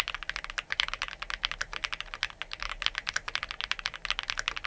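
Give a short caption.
Fast, continuous typing on a Wuque Studio Freya Ultra custom keyboard: spring-and-gasket mount, aluminium and polycarbonate plate, factory-lubed Kaocera Cupid linear switches and GMK Tenshi keycaps. The keystrokes clack densely, broken by a few brief pauses.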